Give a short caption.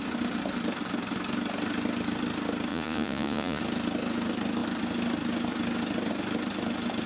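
1958 Evinrude Fastwin 18 HP two-stroke twin outboard idling steadily and smoothly, with water churning in the test tank around its lower unit.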